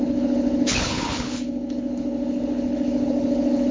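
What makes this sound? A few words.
drill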